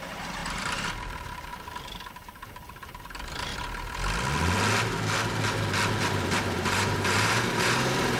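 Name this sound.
diesel engine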